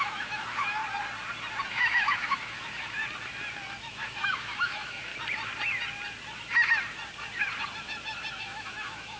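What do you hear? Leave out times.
A flock of wild geese calling continuously, many overlapping honks at once.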